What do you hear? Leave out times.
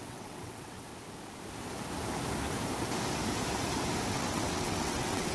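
Rain-swollen mountain stream of muddy floodwater rushing over rocks, a steady, even rush of water.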